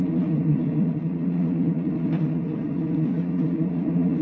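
Steady low drone and rumble of the ferry Sunflower Sapporo's engines, heard from on board, even throughout with a faint click about halfway through.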